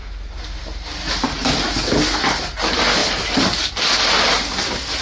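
Crumpled brown packing paper rustling and crinkling as it is pulled out of a cardboard box by hand, with the box flaps scraping. The handling noise comes in irregular bursts from about a second in.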